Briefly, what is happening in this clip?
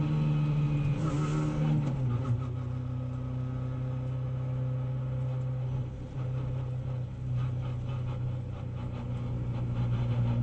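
Opel Adam rally car's engine heard from inside the cabin.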